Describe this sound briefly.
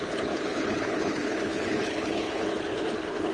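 G scale model steam locomotive running with its train over garden railway track, a steady mechanical running sound, mixed with the even splash of water from the garden pond.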